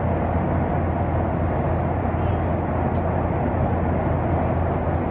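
Steady jet airliner cabin noise in flight: a constant rush over a low hum. There is a short click about a fifth of half a second in.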